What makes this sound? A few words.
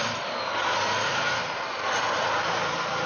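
truck engine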